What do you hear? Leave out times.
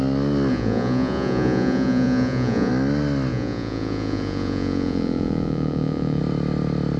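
Engine of a snow machine under load as it is ridden through deep snow, the revs held high.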